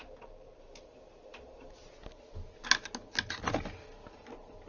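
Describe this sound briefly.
Privileg Dynamic 6610 CN front-loading washing machine in its wash cycle: the drum motor hums steadily while the drum turns.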